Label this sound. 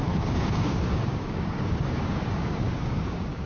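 ocean waves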